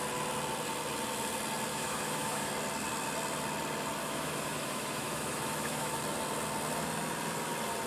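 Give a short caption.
Kubota L5018 tractor's diesel engine running steadily under load while its rear rotary tiller churns a flooded paddy.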